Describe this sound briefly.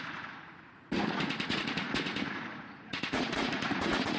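Automatic weapons firing blanks in bursts of rapid shots.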